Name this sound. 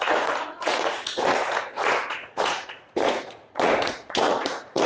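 hand clapping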